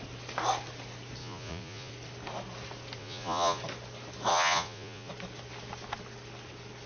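A sick Miniature Pinscher breathing with a congested, gasping sound: three short noisy blasts of air, the last and loudest just before four and a half seconds in. The owner says she seems to be gasping for air and sounds congested, blowing out clear droplets; x-rays showed nothing and antibiotics did not help.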